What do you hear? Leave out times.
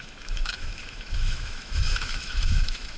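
Boots descending loose scree: a steady crunching and sliding of small stones underfoot, with quick, irregular low thuds of the footfalls.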